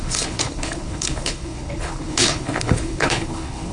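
Clicks and knocks of a plastic power strip and its cable being handled on a desk, a scattered run of short sharp sounds with the loudest about halfway through and a quick pair soon after.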